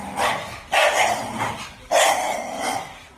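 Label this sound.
dog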